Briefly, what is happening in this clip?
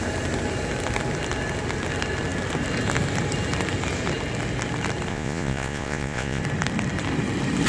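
ACE commuter train's bilevel passenger coaches rolling past: a steady rumble of wheels on rail with scattered light clicks and squeaks.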